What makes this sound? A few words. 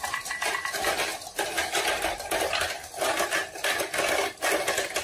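marbles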